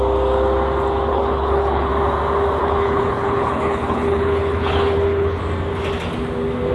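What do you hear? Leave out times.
Class 6400 diesel-electric freight locomotive pulling away, its engine running hard with a low drone and slightly rising whine tones.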